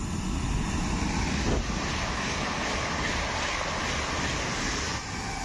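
Intercity electric multiple-unit train passing at speed: a loud, steady rush of wheels on rail and air, with wind buffeting the microphone. The sound changes abruptly about four and a half seconds in, losing its hiss.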